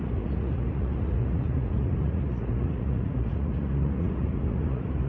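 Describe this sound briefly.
Steady, even rumbling background noise in a large hall, with no speech.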